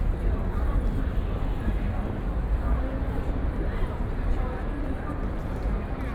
Jiujiang Road, Shanghai - in the corner
Intersection corner, The crowd at the intersection, Traffic Sound, Binaural recordings, Zoom H6+ Soundman OKM II